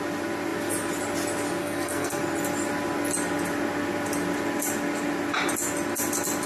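Steady hum of an induction cooktop heating a pan of vegetables. Over it come light clinks and taps from bangles and vegetable pieces as a hand pushes onion and tomato chunks around in the pan, with a quick cluster of clinks near the end.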